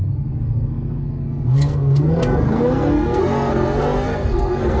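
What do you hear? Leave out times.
A Chevrolet Camaro's engine launching off the drag strip line at full throttle. Its pitch climbs through the gears.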